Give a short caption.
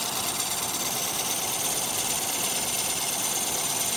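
Wood lathe running with a turning tool cutting into a spinning wooden bowl, a steady hiss of shavings over the machine's hum.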